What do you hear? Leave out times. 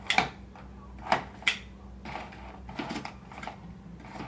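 Metal tongs lifting ice cubes from a bowl and dropping them into a drinking glass: irregular sharp clinks and knocks of ice and tongs against the glass and the bowl.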